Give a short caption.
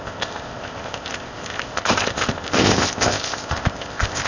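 Plastic shrink-wrap on a Magic: The Gathering collector booster box being crinkled and torn off. It comes as irregular sharp crackles and rustles in clusters, with short pauses between them.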